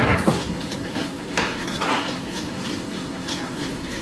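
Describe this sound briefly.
Scattered metal clicks, taps and knocks of a compression-gauge hose and its fitting being unscrewed from one cylinder and fitted to the next on a bare diesel engine.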